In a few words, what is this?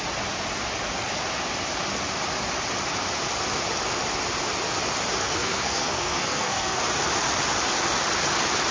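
waterfall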